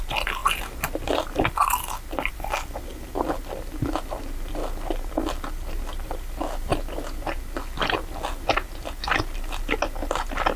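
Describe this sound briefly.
Close-up eating sounds: a person biting and chewing crisp fried dessert, a steady run of small crunches and wet chewing clicks.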